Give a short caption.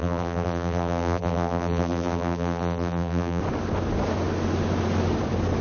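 Steady low drone of a 190-foot water-jet fast support vessel's engines running at speed, with wind on the microphone and the rush of the churning wake.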